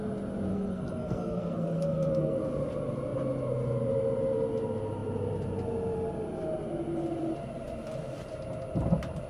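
683 series electric train's traction motors whining as it brakes to a stop, several tones falling slowly and steadily in pitch, heard from inside the carriage. A short knock comes about eight and a half seconds in.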